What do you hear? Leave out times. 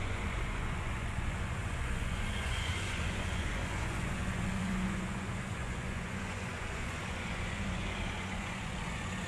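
Heavy trucks passing on a wet road.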